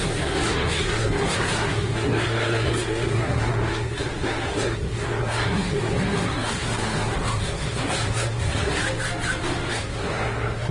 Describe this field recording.
"Round Noon bells on Sunday in the time of COVID19" Soundwalk, Chapter XVIII of Ascolto il tuo cuore, città. I listen to your heart, city, Sunday, March 22th 2020. San Salvario district Turin, walking to Corso Vittorio Emanuele II and back, twelve days after emergency disposition due to the epidemic of COVID19. Start at 11:45 p.m. end at 12:20p.m. duration of recording 35'30'', The entire path is associated with a synchronized GPS track recorded in the (kmz, kml, gpx) files downloadable here: